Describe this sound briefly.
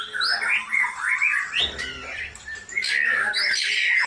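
Lovebirds chattering.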